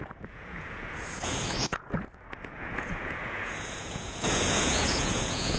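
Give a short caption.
Whitewater rapids rushing and splashing around a kayak, heard close up through a GoPro camera.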